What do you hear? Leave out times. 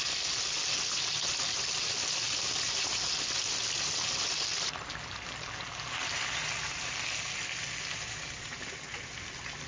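Cornmeal-coated snapper frying in hot oil in a pan: a steady, loud sizzle.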